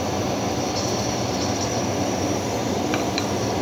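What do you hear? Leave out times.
Chicken skewers sizzling on an electric grill plate: a steady hiss over a low, even rumble.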